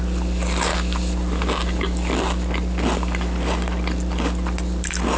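Crunching bites and chewing of a crispy breaded onion ring close to the microphone, a crunch every half second to second.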